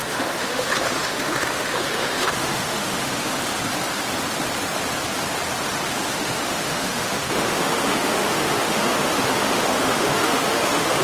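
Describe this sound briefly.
Rushing mountain creek water tumbling over rocks in a steady rush.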